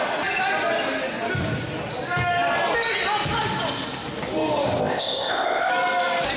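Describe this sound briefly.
Futsal match heard from the sidelines: players and spectators shouting and calling, echoing around a sports hall, with thuds of the ball being kicked and bouncing on the hard indoor court.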